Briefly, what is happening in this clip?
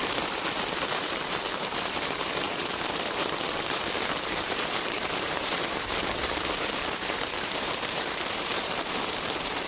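Steady rain falling, a dense even hiss of drops on water, mud and leaves.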